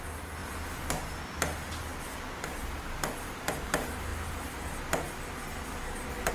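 Irregular light taps and clicks of a pen on a writing surface as someone writes, over a steady low hum.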